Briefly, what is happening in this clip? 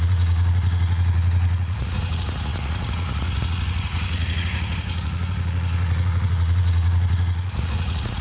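Moto Guzzi V7's air-cooled transverse V-twin idling steadily.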